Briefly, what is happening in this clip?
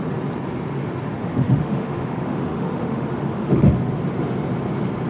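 Car interior road noise while driving: a steady rumble of tyres and engine.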